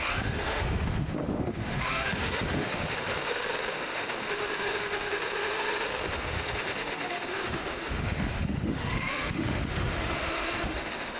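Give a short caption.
The motor of an FTX Enrage 1/10 RC car, heard from a camera mounted on the car, whining up and down in pitch as the car speeds up and slows again, over a rough rush of wind and tyre noise.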